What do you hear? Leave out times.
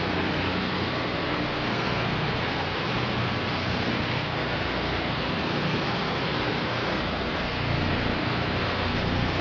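Steady loud hiss of static from an analog satellite TV receiver's audio on a channel with no usable signal.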